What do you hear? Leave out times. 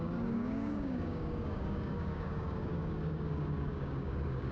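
Ski-Doo MXZ 800 snowmobile's two-stroke engine running at steady trail speed, heard from the rider's seat with wind buffeting the microphone.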